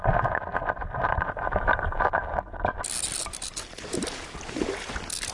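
Muffled underwater sound with a steady whir and many clicks while a brook trout is on the line. About three seconds in it switches abruptly to open-air stream noise with a spinning reel being cranked as the fish is brought in.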